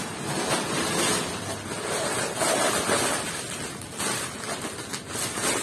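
Thin plastic shopping bags crinkling and rustling as they are rummaged through and a knotted bag is pulled at to open it, a continuous uneven crackle.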